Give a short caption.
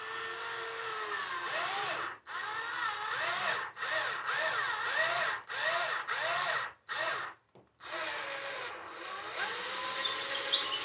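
Black+Decker 20V cordless drill boring a screw hole into a wall stud, run in a series of short and long trigger pulls. Its motor whine rises and falls in pitch as the trigger is feathered and the bit loads up.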